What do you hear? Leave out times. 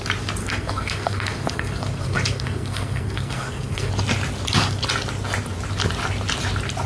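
Five-week-old puppy chewing and crunching dry kibble from a stainless steel bowl, in irregular quick clicks and crunches, over a low steady hum.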